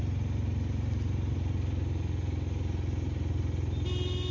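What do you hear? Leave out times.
Auto-rickshaw engine running steadily as the three-wheeler drives along, heard from inside its open cabin.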